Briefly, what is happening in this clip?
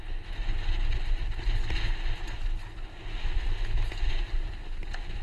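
Downhill mountain bike descending a rough dirt trail, heard from a camera on the rider.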